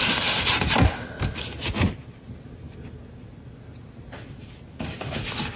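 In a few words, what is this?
paper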